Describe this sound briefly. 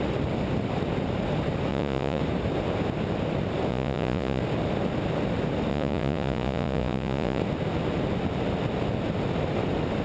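Steady, unbroken noise of a car driving, heard from a camera mounted outside on the hood: wind over the microphone mixed with tyre and engine noise.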